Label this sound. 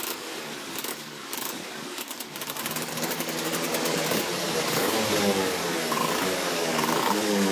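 kart engine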